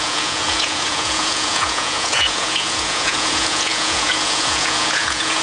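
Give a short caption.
Girolle mushrooms frying in butter in a pan, a steady sizzle, with a few faint clicks of eggs being cracked into a glass bowl.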